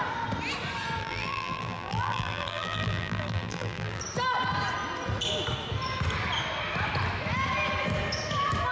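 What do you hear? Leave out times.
A basketball bouncing on a hardwood gym floor during play, mixed with indistinct voices of players and spectators, all echoing in a large hall.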